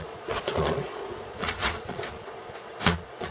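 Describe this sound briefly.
Plastic building bricks clicking and rattling as they are handled and pressed together.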